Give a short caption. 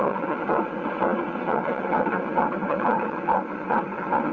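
Steam locomotive working a short train.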